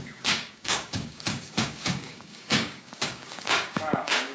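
Plastic bubble-wrap packaging being stamped on underfoot: about a dozen sharp pops in a quick, irregular run. A child's voice cries out briefly about three and a half seconds in.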